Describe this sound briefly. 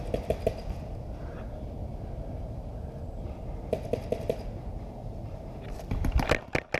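Paintball markers firing in short rapid strings.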